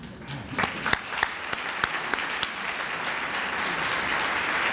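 Audience applauding. A few scattered claps come about a second in, then build into full, steady applause.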